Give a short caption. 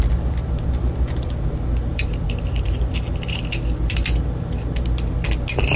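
Small metal clicks, taps and light rattles of a lock cylinder and a steel pick being handled and worked while the lock is taken apart.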